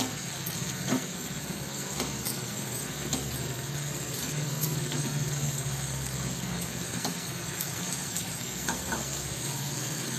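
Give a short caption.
Chopped carrots and green beans sizzling steadily in oil in a kadai, stirred with a wooden spatula that knocks and scrapes against the pan now and then.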